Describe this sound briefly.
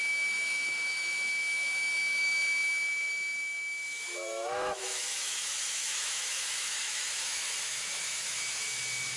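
A Victorian Railways R class steam locomotive letting off steam on the turntable.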